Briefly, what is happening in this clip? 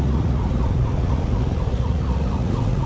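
A car driving slowly over a paving-stone street, heard from inside.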